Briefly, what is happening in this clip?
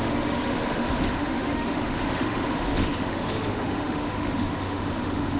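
Car engine and road noise heard from inside the cabin while driving, with small rattles and knocks from the car.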